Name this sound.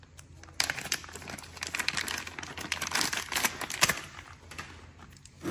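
plastic bag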